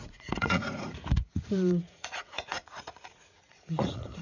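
Handling noise from a phone being moved about: rubbing and knocks on the microphone, with one loud thump about a second in. Brief bits of voice come in near the end.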